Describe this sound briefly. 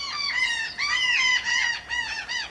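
A gull calling overhead: a rapid series of loud, squawking calls that come faster and faster.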